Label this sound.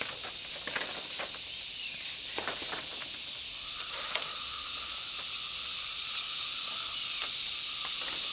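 insects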